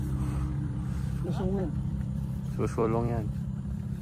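A steady low engine-like drone runs throughout, with a person's voice twice, briefly.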